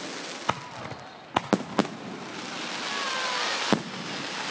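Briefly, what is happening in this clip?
Aerial fireworks bursting overhead in a rapid string of sharp bangs.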